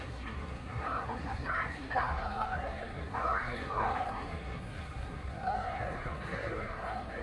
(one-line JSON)
{"title": "Gongming St., New Taipei City - walking in the Street", "date": "2013-11-17 11:29:00", "description": "Walking through the mall during holidays, Tourists from all over, Binaural recordings, Zoom H6+ Soundman OKM II", "latitude": "25.17", "longitude": "121.44", "altitude": "7", "timezone": "Asia/Taipei"}